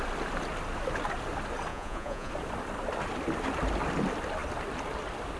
water, port andratx
sea-water near the harbour of port andratx